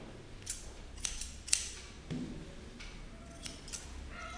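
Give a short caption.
Grooming scissors snipping the face and ear fur of a Yorkshire terrier puppy.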